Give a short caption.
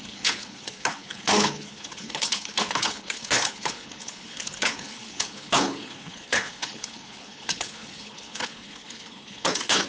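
Heavy hail falling: a steady hiss with many sharp, irregular clicks of hailstones striking close by.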